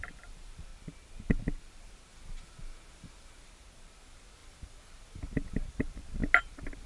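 Kettlebells being handled on rubber mats: scattered dull thumps and knocks, the loudest about a second in and a cluster near the end, over a low rumble.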